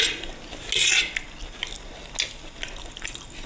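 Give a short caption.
Metal cutlery clicking and scraping against a plate of chow mein noodles in scattered sharp clicks.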